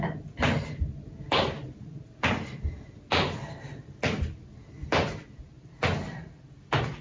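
Footfalls of high-knee marching landing on a rubber gym floor: a steady rhythm of thuds, a little under one a second, each with a short echo.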